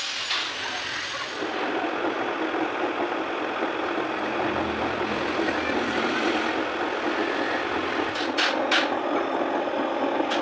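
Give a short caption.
Metal lathe running with an off-centre cast bracket spinning in a four-jaw chuck while a boring bar cuts its bore.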